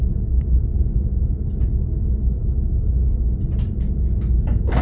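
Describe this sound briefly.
Steady low rumble of an RBDe 560 'Domino' electric multiple unit running on the line, heard from the driver's cab.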